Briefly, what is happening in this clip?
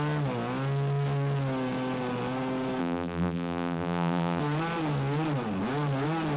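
Hobbico NexStar trainer's model airplane engine, heard close up from a camera on the plane.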